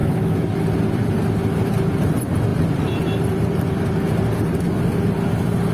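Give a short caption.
Steady engine drone and road noise of a vehicle in motion, heard from on board.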